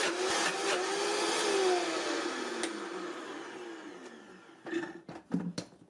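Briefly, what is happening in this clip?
Vitamix 5200 blender running at high speed on thick almond butter, its motor pitch wavering with the load.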